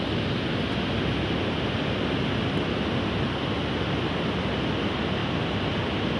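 Steady rushing of a whitewater mountain river tumbling over boulders.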